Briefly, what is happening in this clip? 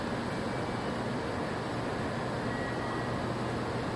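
Steady hum and hiss of the Doctor Yellow track-inspection shinkansen standing at the platform, its onboard equipment running, mixed with the station's background noise.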